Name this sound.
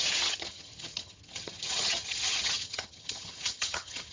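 plastic wrapping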